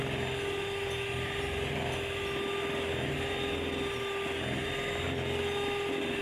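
Cosmos CM-1279 electric hand mixer running steadily, its beaters whipping thick, fluffy sponge-cake batter, with a constant motor hum.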